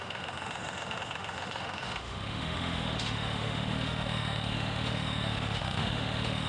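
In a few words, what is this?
tractor motor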